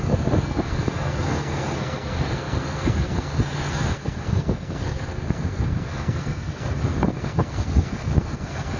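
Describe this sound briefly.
Loud, steady rush of wind on the microphone over a low droning machinery hum, with a few brief sharp thumps.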